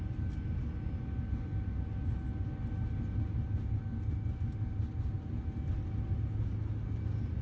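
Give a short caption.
Cabin noise inside a Boeing 787-9 Dreamliner on takeoff: the engines at takeoff power over a heavy runway rumble during the takeoff roll.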